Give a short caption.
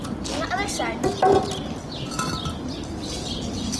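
A wooden 4x4 beam and a hollow cinder block being set in place on concrete.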